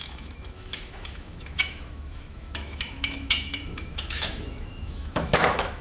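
Ratchet and socket clinking as they are handled and fitted among metal bolts, with scattered light clicks and one louder metallic clank about five and a half seconds in.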